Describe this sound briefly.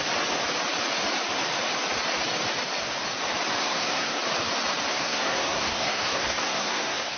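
Jet engine noise: a steady, even rush with a thin high whine running above it.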